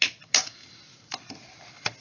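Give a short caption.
Irregular sharp plastic clicks and snaps from a Chromebook's plastic case as the hinge cover's tabs are worked loose with a plastic pry tool and the lid is closed. There are about eight clicks.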